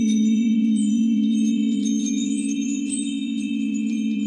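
Crystal singing bowls hold a steady low hum of a few blended tones, while a set of hanging metal chimes, struck with a stick, rings out over it in many bright, high tinkling notes that keep being renewed.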